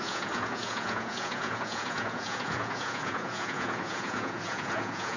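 Heidelberg GTO 46 single-colour sheetfed offset printing press running and printing, a steady mechanical clatter with a fast, even rhythm of clicks.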